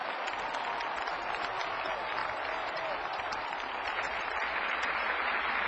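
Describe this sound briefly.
Audience applause.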